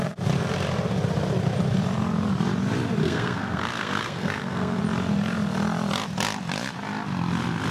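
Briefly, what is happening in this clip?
ATV engine revving again and again, rising and falling in pitch, as the quad is worked to get free of a muddy slope.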